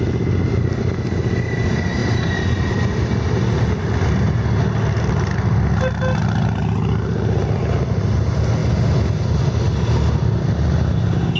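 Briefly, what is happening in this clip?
Large touring motorcycles riding past one after another in a long column, their engines making a loud, continuous mix of engine noise.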